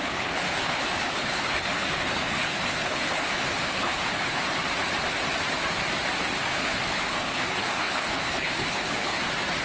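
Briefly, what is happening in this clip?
Water pouring over a small waterfall into a shallow stream: a steady, close rush of white water.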